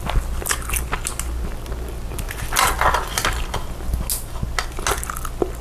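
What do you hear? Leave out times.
Soy-sauce marinated raw crab (ganjang gejang) being pulled apart and bitten: scattered wet crackles and cracks of crab shell.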